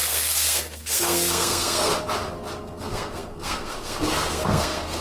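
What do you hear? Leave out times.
Stiff fabric sides of a fabric bedding storage box rustling and rubbing as it is handled and pulled into shape.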